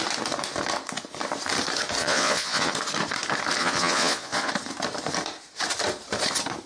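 A folded paper instruction leaflet being unfolded and handled, crinkling and rustling with many small crackles, with a short lull about five and a half seconds in.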